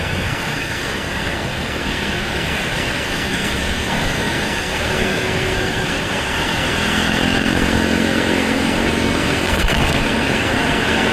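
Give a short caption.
Riding a Honda motor scooter through city traffic: steady engine, road and traffic noise.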